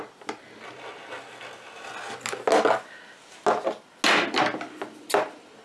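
Rotary cutter trimming fabric against an acrylic quilting ruler on a cutting mat, a faint steady rubbing for the first couple of seconds. This is followed by several sharp clacks of hard tools being handled and set down on the mat.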